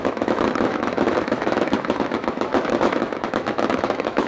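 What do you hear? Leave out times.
Aerial fireworks display: a steady run of crackling and popping bursts.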